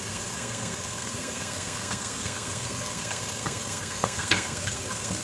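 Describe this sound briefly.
Chopped garlic and ginger sizzling in hot oil in a stainless steel pot, stirred with a wooden spoon, with a few light clicks and pops.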